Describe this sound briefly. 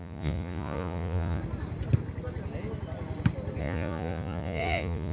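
Spectators talking and calling out during a volleyball rally.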